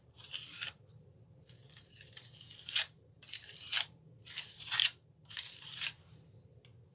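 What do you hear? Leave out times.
Glass bead gel being spread over a stencil with a hand-held applicator: a series of short, irregular gritty scraping strokes, some louder than others, over a steady low hum.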